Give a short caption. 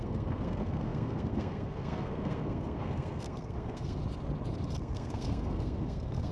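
Wind buffeting a GoPro's microphone at the top of a sailboat's mast: a loud, steady, low noise, with a few faint clicks.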